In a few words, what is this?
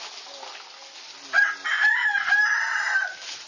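rooster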